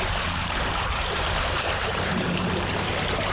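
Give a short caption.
Steady seaside noise of wind buffeting the microphone, with sea water washing against the rocks underneath a low rumble.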